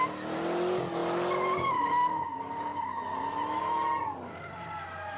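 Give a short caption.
Fourth-generation Pontiac Firebird doing a burnout: the tyres squeal in long, wavering tones over the engine revving up and down.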